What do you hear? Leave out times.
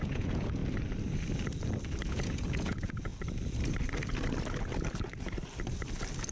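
Mountain bike descending a rocky trail at speed: wind buffeting the microphone over the rumble of tyres on stones, with frequent rattles and clicks from the bike as it bounces over the rocks.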